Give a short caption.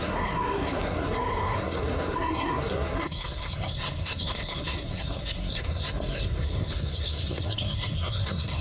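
A flock of chickens calling, a dense chatter of many short, high, overlapping calls.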